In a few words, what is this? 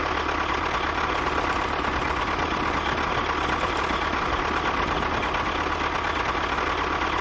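tractor engine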